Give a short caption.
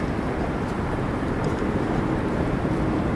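Steady outdoor city background.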